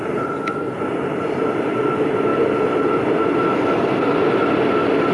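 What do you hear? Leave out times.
Long freight train of loaded open wagons, hauled by a Škoda 59E electric locomotive, rolling past on the rails. The rumble grows steadily louder as the wagons come nearer, with a faint steady high tone over it.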